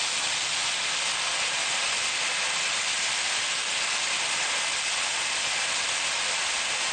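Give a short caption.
Water spraying hard from a garden-hose nozzle fitted with a pressure gauge, played against a building wall and window in a water test for leaks.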